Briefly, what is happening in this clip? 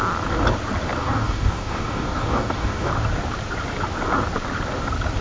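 Low wind rumble on the microphone with faint water sounds against a kayak's plastic hull, steady throughout.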